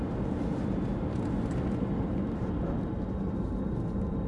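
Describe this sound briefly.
Inside the cabin of an Airbus A320 taxiing, its wing-mounted CFM56 jet engines running at idle: a steady hum over an even low rumble.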